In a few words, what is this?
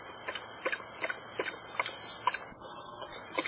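clicks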